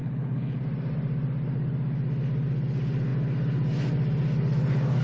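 Diesel locomotive hauling a container freight train, its engine running with a steady low drone that grows louder as it draws near and passes, with a rising hiss joining in over the last couple of seconds.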